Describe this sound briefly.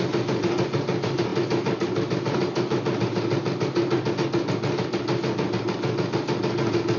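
CNY computerized embroidery machine stitching a design, its needle going up and down in a rapid, steady clatter over a constant motor hum.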